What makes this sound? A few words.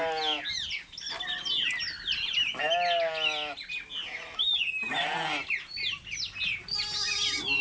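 sheep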